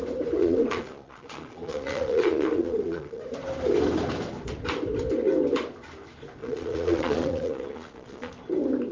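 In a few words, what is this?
pigeon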